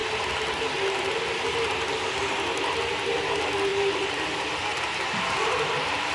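HO-scale model train cars rolling along the track, a steady mechanical clatter. A wavering whine runs over it for about four seconds and returns near the end.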